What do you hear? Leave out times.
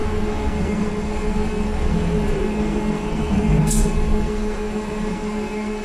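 Inside a SVARZ-MAZ-6275 trolleybus.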